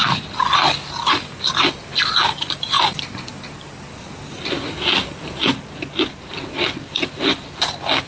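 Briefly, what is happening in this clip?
Close-up mouth sounds of a person biting and chewing spoonfuls of soft, sandy shaved ice: runs of short, crisp crunches in irregular clusters, with brief lulls between mouthfuls.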